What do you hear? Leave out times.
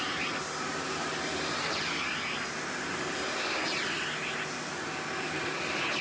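Hoover Legacy WidePath upright vacuum running, its direct-air motor drawing through the hose and upholstery tool, with the suction note shifting as the tool is worked.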